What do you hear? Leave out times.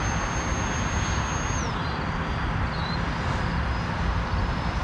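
Electric ducted fan of a Freewing F-22 Raptor 64mm 4S EDF model jet in flight, a thin high whine over a steady rushing noise.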